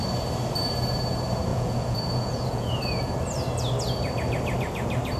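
A steady low hum with high, thin bird calls over it. There are short falling chirps about two and a half seconds in and a quick trill about a second later.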